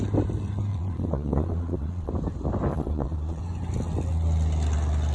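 Monster truck engine running at low speed as the truck climbs over sand dunes, a steady low rumble. About four seconds in its note drops and it grows louder as the truck comes closer.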